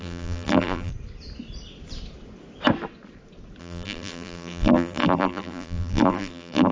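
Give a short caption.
A broad-bladed knife chopping through a fish onto a wooden cutting board.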